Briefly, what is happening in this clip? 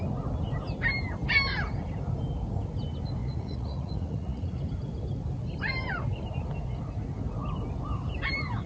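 Many birds calling and chirping in short, scattered notes over a faint steady background hiss.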